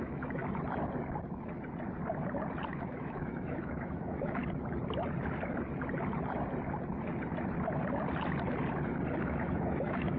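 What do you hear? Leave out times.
River rapids rushing: a steady wash of whitewater that grows gradually louder.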